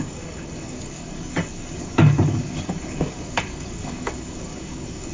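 A few scattered knocks and clicks of kitchen things being handled, with one louder thump about two seconds in, over a faint steady hiss.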